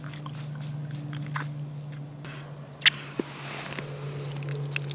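Small wet sucking and squishing mouth sounds as water is drawn up through a Puri-Straw filter straw, with a couple of sharper clicks about three seconds in. A steady low hum runs underneath.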